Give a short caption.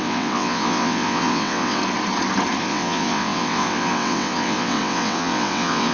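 Daewoo DWD-FT1013 front-loading washing machine starting its fill.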